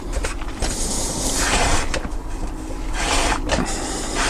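Strips of skin lacing being pulled through the punched holes of a drum skin, rubbing and swishing in uneven surges as the hands draw them through.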